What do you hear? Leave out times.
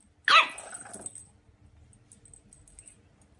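French bulldog puppy barking: a few short barks.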